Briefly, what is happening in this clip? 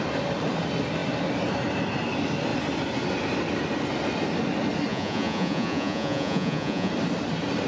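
Freight train cars rolling past: a steady rumble of steel wheels on rail with a clickety-clack over the rail joints.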